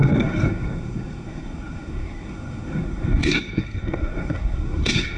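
Two gunshots about a second and a half apart, fired at a rabbit being run by beagles; each is a sharp crack with a short echo. Near the start, a beagle bays briefly.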